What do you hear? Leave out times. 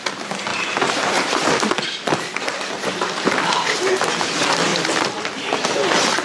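Wrestlers scrambling on mats: scattered sharp slaps and thuds of bodies, hands and feet hitting the mat, with voices in the background.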